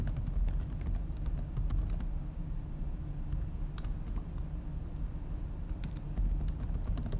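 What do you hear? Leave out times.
Computer keyboard typing: irregular runs of keystrokes with short pauses between them, over a faint steady low hum.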